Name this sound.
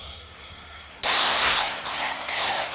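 model train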